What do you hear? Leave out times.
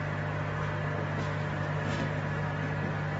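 Steady low electrical hum of aquarium equipment, a pump or filter.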